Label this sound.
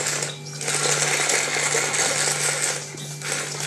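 toy motor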